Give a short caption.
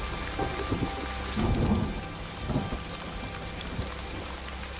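Heavy rain pattering on water and foliage, with deep rolls of thunder underneath.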